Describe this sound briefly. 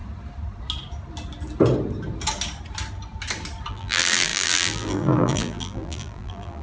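Scattered metallic clanks, knocks and clinks of tools and engine parts being handled during engine disassembly.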